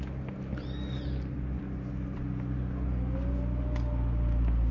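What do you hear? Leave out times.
A motor vehicle passes close by on the street.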